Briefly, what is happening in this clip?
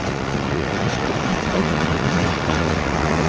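Passenger coaches of a fast train rolling past close by: a steady rumble with the clickety-clack of wheels over rail joints.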